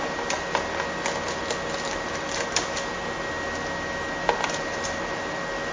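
Small screwdriver backing screws out of an Acer Aspire V5 laptop's plastic bottom case: scattered light clicks and taps, a slightly louder one about four and a half seconds in, over a steady background hiss.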